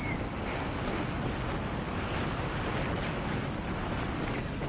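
Wind rushing over the action camera's microphone as a 2017 Specialized Stumpjumper mountain bike runs fast over cobblestones, its tyres and frame rattling steadily.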